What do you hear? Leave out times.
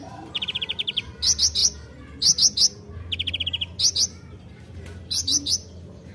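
Male kolibri ninja, a Leptocoma sunbird, singing.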